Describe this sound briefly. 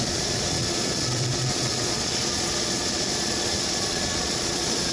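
A granite CNC spindle spinning a diamond profiling tool while an abrasive dressing stick is swept against it: a steady hissing grind.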